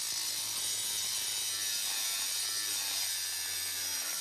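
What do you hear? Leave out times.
Angle grinder cutting through a seized steel leaf-spring shackle bolt, a steady high grinding hiss that runs on without a break.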